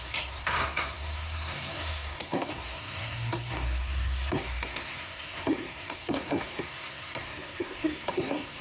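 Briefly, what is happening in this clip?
Shiitake mushrooms and pork sizzling as they are stir-fried in a pot, with a wooden spatula scraping and knocking against the pot many times.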